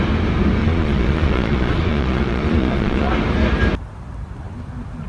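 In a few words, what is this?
train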